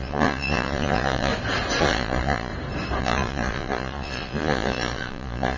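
Passenger train carriage rolling out of a station, heard from inside the car: a steady low rumble with sharp clacks of the wheels over the rail joints about every second, one of the sharpest near the end.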